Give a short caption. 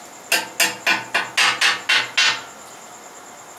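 Metal spatula tapping and scraping on a flat-top griddle.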